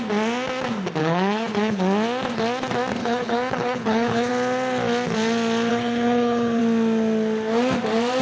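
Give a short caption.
Turbocharged Nissan SR20 four-cylinder in a Mazda RX-7 FD3S drift car, fitted with an external wastegate screamer pipe.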